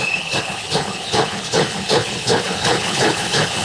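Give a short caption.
Double-headed steam train led by GWR City class 4-4-0 No. 3717 'City of Truro' approaching and passing.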